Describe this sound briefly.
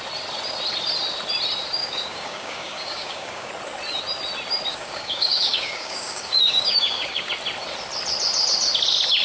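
White-throated kingfisher giving its whinnying trill.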